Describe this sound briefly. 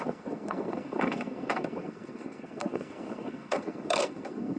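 Dry elm firewood being handled and loaded into a pickup bed: irregular sharp wooden knocks and clunks, several close together at times.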